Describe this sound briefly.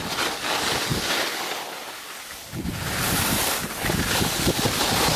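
Wind buffeting the camera's microphone during a ski run, with the skis hissing and scraping over the snow.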